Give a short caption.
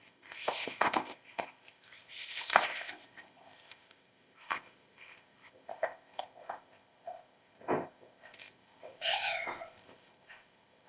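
A house cat meowing several times, pestering to be let out. Between the meows, book pages rustle as they are turned.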